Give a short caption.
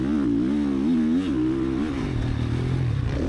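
GasGas 450 motocross bike's single-cylinder four-stroke race engine, built with a ported and polished head, a high-compression piston and a tuned ECU, revving hard under load.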